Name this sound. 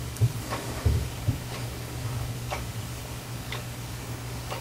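clock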